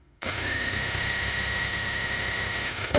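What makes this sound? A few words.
starter motor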